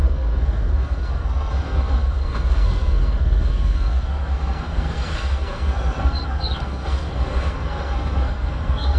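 Motorboat running at speed over open sea: a steady, buffeting low rumble of wind on the microphone mixed with engine drone and the rush of the churning wake. Two short high chirps come through faintly, about six and a half seconds in and near the end.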